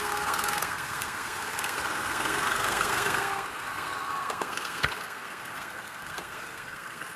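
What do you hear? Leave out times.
Go-kart engines running, the kart's own engine buzzing under throttle with other karts close by.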